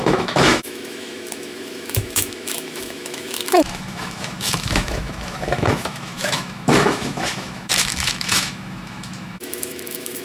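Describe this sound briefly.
Packaging being torn open and handled: irregular tearing, crinkling and rustling in short bursts as the wrapping is pulled off.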